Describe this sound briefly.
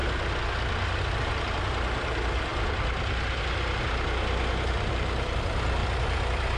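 1960 Massey Ferguson 35's 2.5-litre three-cylinder diesel engine running steadily as the tractor pulls a two-furrow mounted plough through the soil.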